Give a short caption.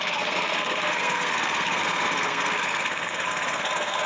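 A small engine running steadily at a constant speed.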